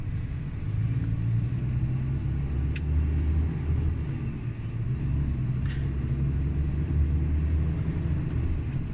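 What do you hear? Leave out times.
Volvo FH460's diesel engine running under way, heard from inside the cab as a loud, low drone whose pitch steps up and down several times. A few brief sharp clicks or rattles sound over it.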